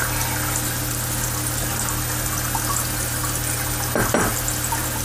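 Steady hiss with a low hum in a small room, broken by two quick, sharp knocks about three and a half seconds in.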